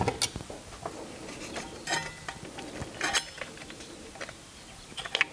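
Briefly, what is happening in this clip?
Plastic parts of a car instrument cluster's odometer unit being handled and prised apart.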